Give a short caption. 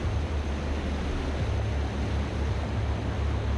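River rapids rushing over rocks: a loud, steady roar of whitewater with a heavy low rumble underneath.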